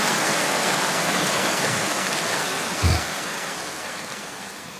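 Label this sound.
hiss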